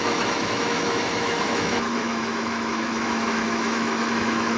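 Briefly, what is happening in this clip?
Kitchen mixer grinder running, blending a milkshake mix of biscuits, ice cubes and ice cream.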